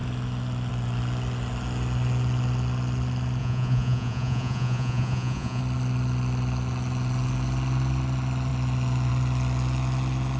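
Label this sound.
tractor engine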